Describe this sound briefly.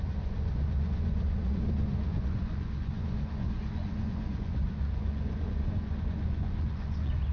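Jeep Grand Cherokee driving slowly along a dirt trail, its engine and drivetrain making a steady low rumble.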